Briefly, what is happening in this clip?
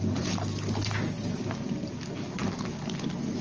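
Rambutan simmering in spiced sugar-and-honey syrup in a pot, with scattered bubbling pops and sharp clicks over a steady low hum.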